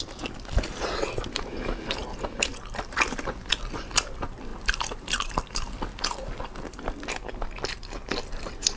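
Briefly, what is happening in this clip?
Close-miked eating of a whole cooked octopus full of roe.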